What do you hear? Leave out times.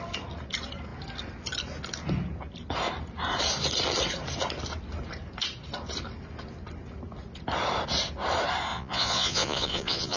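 Close-up chewing of a mouthful of spicy sausage, with smacking and clicking mouth sounds coming in irregular spurts.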